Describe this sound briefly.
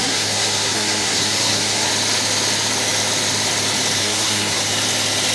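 Tractor engine running steadily while mowing hay with a disc mower, a constant low hum with no break.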